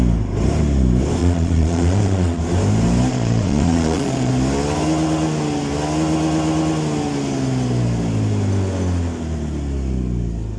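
Fuel-injected automatic scooter engine revved under throttle: its pitch climbs slowly for about six seconds, holds, then falls back toward idle near the end. It revs smoothly without stalling, as a test rev that shows no fault.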